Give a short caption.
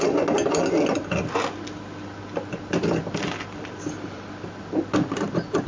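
Light metallic clicks and knocks as a finned cylinder is worked down its studs over the piston of a Motobécane AV89 two-stroke moped engine, with the new piston rings squeezed in by hand.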